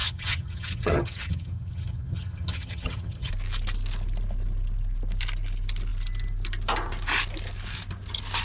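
Steady low hum under scattered short clicks, scrapes and wet squishes from hands and utensils working raw food.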